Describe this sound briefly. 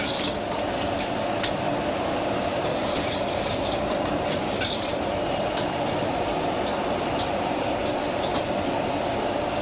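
Steady sizzling of food frying, with scattered faint clicks.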